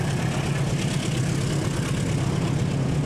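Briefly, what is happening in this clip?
GE-built CC 203 diesel-electric locomotive pulling away under full throttle, its diesel engine running loud and steady as it draws near and passes.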